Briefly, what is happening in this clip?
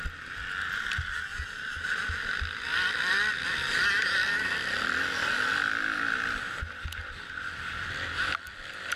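Kawasaki motocross bike engine running hard under throttle while racing, with a few brief drops where the throttle is shut. Wind and bumps buffet the bike-mounted camera.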